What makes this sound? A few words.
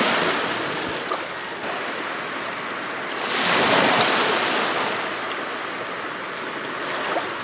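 ocean waves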